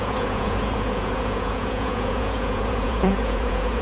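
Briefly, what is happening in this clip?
Honeybee swarm buzzing steadily: the hum of many bees' wings around a swarm cluster hanging in a tree.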